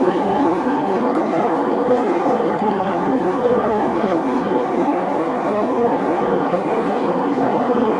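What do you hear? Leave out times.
G scale model steam train running along its track, heard in a steady, even din of a large exhibition hall.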